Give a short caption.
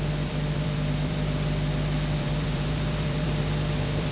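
Steady hiss with a low electrical hum from a blank stretch of old videotape.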